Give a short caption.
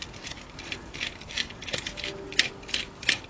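Screwdriver backing a self-tapping sheet-metal screw out of a metal foot-pedal case.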